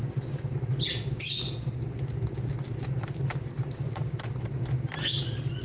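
Baby hedgehogs, three to four weeks old, crunching dry kibble pellets: irregular short crunches and clicks, several louder ones near the end, over a steady low hum.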